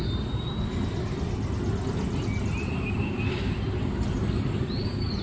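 Pasture ambience: a steady low rumble with a few faint bird calls, thin whistles that glide downward, about three of them spread apart. A couple of soft knocks right at the start.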